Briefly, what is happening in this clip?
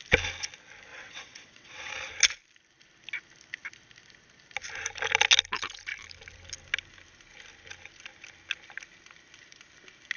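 Underwater sound picked up by a GoPro in its waterproof housing on a deep-dropped fishing rig: a steady crackle of small clicks.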